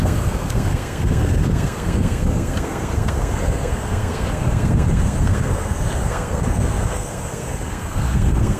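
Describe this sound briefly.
Wind buffeting the camera microphone: a low rumble that rises and falls in irregular gusts.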